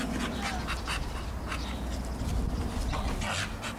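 Staffordshire bull terrier panting in quick, short breaths, with one louder, harsher breath about three and a half seconds in.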